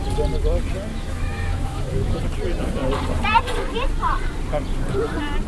lindlar, bergisches freilichtmuseum, visitors
ambience of visitors, here mostly families on a sunday, walking around in the traditional farm yard of the museum
soundmap nrw - social ambiences and topographic field recordings